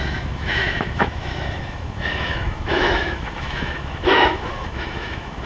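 A climber breathing hard, close up: a run of short, quick breaths about every second, with the loudest, a sharp exhale, about four seconds in.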